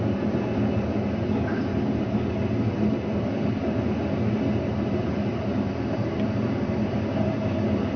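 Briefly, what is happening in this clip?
Narrow-gauge Rhaetian Railway train running along the track: a steady rumble of wheels and running gear, with a few faint clicks.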